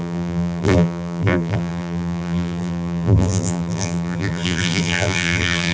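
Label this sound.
pouring water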